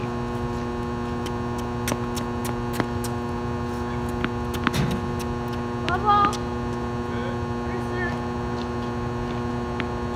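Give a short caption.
Steady electrical mains hum with a buzz of evenly spaced tones.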